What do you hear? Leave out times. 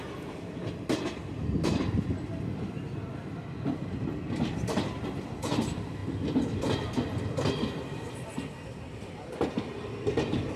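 Indian Railways passenger coaches rolling through a junction's tracks: a steady low rumble of steel wheels on rail, broken by many irregular clicks and clanks as the wheels cross rail joints and points, with a few brief faint wheel squeals.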